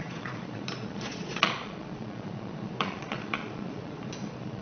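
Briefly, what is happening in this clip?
Several light, sharp clinks and taps of painting tools against hard surfaces, scattered irregularly, over a steady faint hum.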